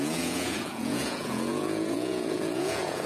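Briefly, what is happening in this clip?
Trail motorcycle engine running under changing throttle, its pitch rising and falling several times as it is revved and eased off.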